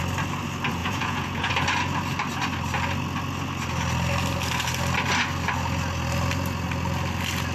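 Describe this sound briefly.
JCB 3DX backhoe loader's diesel engine running steadily under load while the backhoe bucket rips out brush and small trees, with crunching and snapping of wood over the engine.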